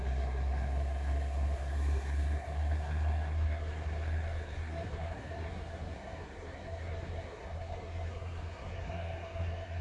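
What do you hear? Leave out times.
KiHa 110 series diesel railcar pulling away under power.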